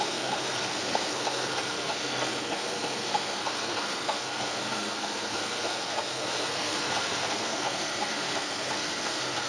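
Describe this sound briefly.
VanDam 570 printing machine and its line running: a steady, dense mechanical noise with faint steady whines.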